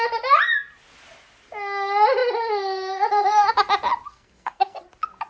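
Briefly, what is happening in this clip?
A five-year-old boy laughing in repeated high-pitched bursts.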